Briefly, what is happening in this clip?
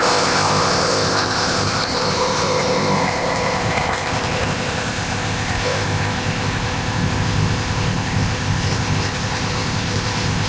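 Motorway traffic noise from a car running alongside a Scania R500 V8 truck.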